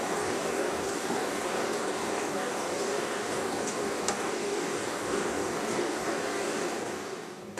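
Ripe plantain slices sizzling steadily in melted margarine in a stainless steel saucepan, with a faint pop about four seconds in. The sizzle fades away near the end.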